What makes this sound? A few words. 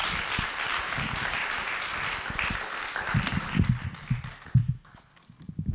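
applause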